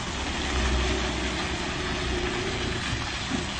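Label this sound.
truck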